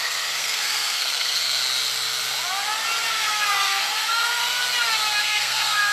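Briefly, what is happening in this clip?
Electric random orbital sander running on a solid jackfruit-wood door.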